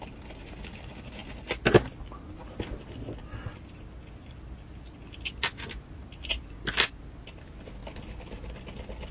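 Small sharp clicks and taps of a hand hex driver and tiny metal screws being handled and driven into an RC crawler wheel, scattered, with a pair of louder clicks about 1.5 seconds in and a cluster of them past the middle.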